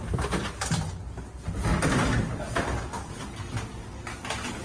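A cardboard box of belongings being carried and handled: rustling of cardboard and plastic with a string of knocks and clatters, the loudest about two seconds in.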